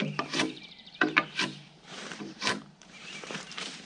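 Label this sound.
drawknife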